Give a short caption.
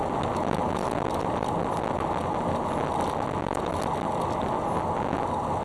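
Steady road noise inside a moving car's cabin: tyres rolling on a narrow rough forest road with the engine running under it.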